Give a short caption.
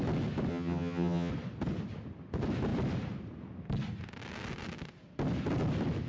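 Professional fireworks display.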